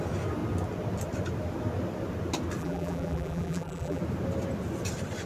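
Steady low background rumble, with a few faint clicks and crinkles of a small plastic sauce packet being squeezed and handled.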